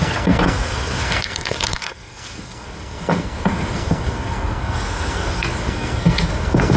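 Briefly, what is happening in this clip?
Scattered clacks and knocks of a hard-plastic adjustable hand-grip trainer with a steel coil spring being handled and squeezed.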